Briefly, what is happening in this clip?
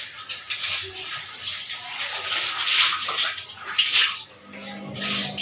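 Kitchen tap running and splashing into a steel sink while a pan is rinsed under it, the splashing surging several times.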